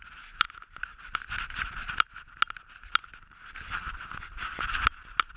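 Mountain bike riding down a dirt forest trail: a steady rolling whirr with a low rumble, and many sharp clicks and knocks as the bike rattles over bumps.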